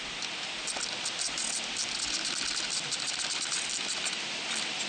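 Socket ratchet clicking rapidly as it tightens the bolt of a small engine-bay bracket. The quick run of clicks starts about a second in and stops shortly before the end.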